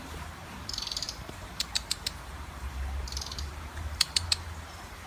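European robin calling: short, high, rapid chattering phrases about two seconds apart, and two sets of three sharp tic notes. A low rumble on the microphone is loudest near the start.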